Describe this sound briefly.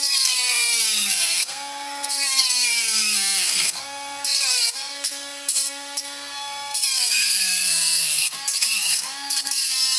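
Small handheld power saw running at high speed, cutting into the plastic housing of a tailgate latch. Its whine sags in pitch each time the blade bites and recovers between cuts.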